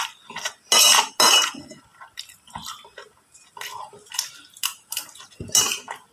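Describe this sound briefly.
A person eating: a spoon clicking and scraping on a plate, mixed with chewing and the crunch of fried crackers (krupuk) being bitten. The sounds come as scattered short clicks and crackles.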